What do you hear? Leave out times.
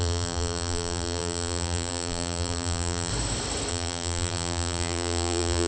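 Steady, high-pitched chorus of insects singing, unbroken throughout.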